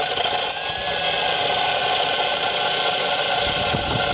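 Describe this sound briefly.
Macroza electric wall chaser running steadily, its motor whine held at a constant pitch as it cuts a vertical channel into a pumice-block wall.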